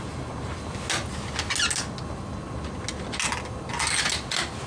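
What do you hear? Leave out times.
Bolt-action rifle's bolt worked by hand.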